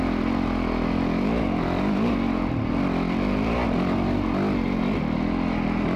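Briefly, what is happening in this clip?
Dirt bike engine heard up close from on board while riding a dirt trail, running hard with its pitch dipping and rising again several times as the throttle closes and opens.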